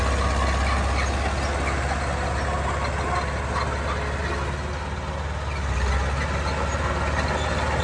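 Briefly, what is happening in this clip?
Heavy diesel construction machinery running steadily, with scattered clanks and rattles over the engine.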